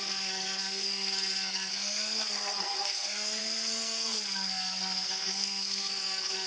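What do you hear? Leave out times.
Electric random orbit sander running against a maple-and-cherry wood box, a steady motor whine whose pitch dips briefly now and then.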